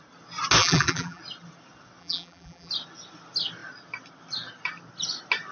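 Clear plastic clamshell packaging crackling as a hand grip exerciser is pulled out, with one loud crackle about half a second in. After that come small, sharp plastic ticks and rustles as the grip is handled, roughly one or two a second.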